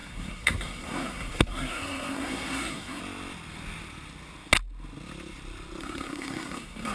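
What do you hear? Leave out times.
Dirt bike engine being ridden on a rough trail, its note rising and falling with the throttle again and again. About ten sharp knocks and clatters are scattered through it.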